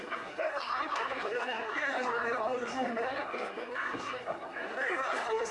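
Speech: several voices talking at once, with a few short clinks.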